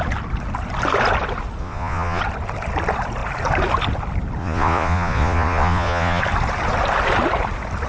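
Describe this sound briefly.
Shallow, rocky stream rushing and splashing over stones, with louder surges at irregular moments.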